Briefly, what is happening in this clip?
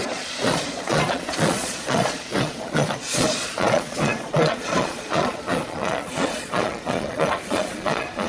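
Steam locomotive passing.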